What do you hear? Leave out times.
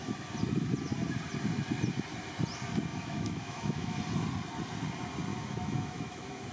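Wind buffeting the microphone: a low, uneven rumble that swells and fades in gusts.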